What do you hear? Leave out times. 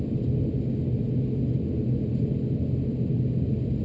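ATR 72-600's Pratt & Whitney PW127M turboprop engine and propeller running while the aircraft taxis, heard from inside the cabin: a steady low drone with a humming propeller tone.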